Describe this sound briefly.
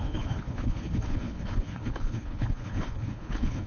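Wind rumbling against a body-worn camera's microphone while someone walks along a gravel path, with irregular footstep crunches through it.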